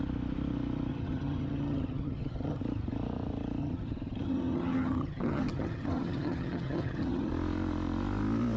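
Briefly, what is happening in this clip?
KTM 250 XC-F dirt bike's four-stroke single-cylinder engine running down a dirt trail, the revs rising and falling as the throttle is worked and gears change. It gets louder.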